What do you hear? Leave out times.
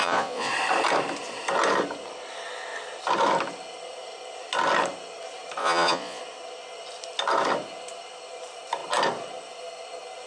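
Pipe wrench turning a threaded gas pipe fitting at a water heater's gas control valve: the ratcheting clicks and creaks of the wrench jaws and doped pipe threads.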